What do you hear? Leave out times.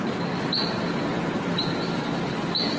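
A small animal chirps over a steady background noise.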